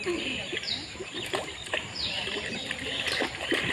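A bird calling: a few short calls, each falling in pitch, about a second apart, over faint voices and a few sharp knocks.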